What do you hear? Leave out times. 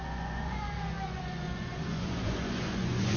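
Two street cats caterwauling at each other in a territorial standoff.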